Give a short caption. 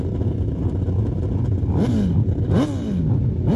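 Several 1000cc grasstrack sidecar outfits' engines running together at a steady, loud level, their notes overlapping.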